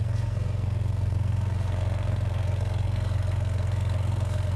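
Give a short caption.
BMW M4 G82's twin-turbo inline-six idling steadily through its newly fitted aftermarket exhaust, with a deep, even note.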